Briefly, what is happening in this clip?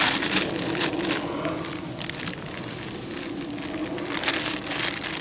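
Dry tinder bundle crinkling and rustling in the hands in a few short bursts, as a small campfire is being started.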